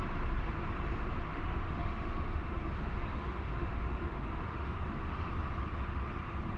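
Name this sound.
drone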